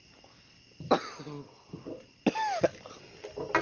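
A person coughing in harsh bursts: one about a second in, a longer one at about two and a half seconds, and several close together near the end.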